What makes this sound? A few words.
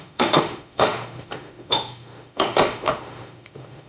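wrench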